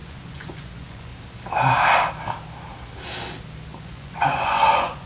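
A man breathing hard through his mouth: two loud, forceful breaths out about one and a half and four and a half seconds in, with a softer, hissing breath in between.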